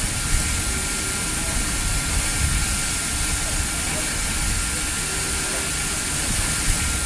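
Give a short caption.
Steady outdoor background noise fading in: an even hiss with a faint continuous high tone running through it and a low rumble underneath.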